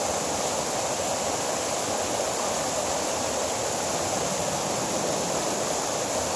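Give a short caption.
Water of a small mountain stream rushing and splashing down a series of little cascades over boulders: a steady rush with no breaks.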